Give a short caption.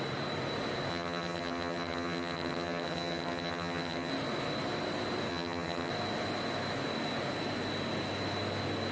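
Running machinery of a PET strapping-band production line: a steady mechanical drone with a constant high whine.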